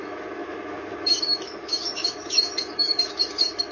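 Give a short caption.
Milling machine running with an end mill cutting a flat along a rifle barrel for its octagon.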